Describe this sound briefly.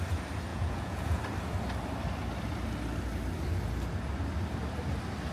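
Steady road traffic passing: a low rumble of car engines and tyres.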